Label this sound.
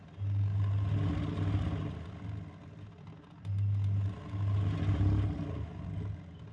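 sewing machine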